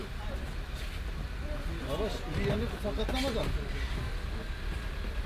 maybachufer, wochenmarkt, obststand - marktaufbau, obststand, mann putzt ananas
09.09.2008, 9:00
vor marktbeginn, obststand, mann bürstet ananas, aufbaugeräusche
before market opening, fruits stand, man brushes pineapples
Berlin, 9 September 2008, 09:00